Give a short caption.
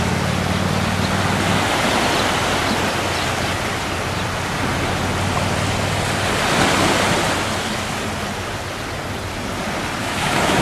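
Sea water washing and splashing around a small sailing boat under way, with wind buffeting the microphone.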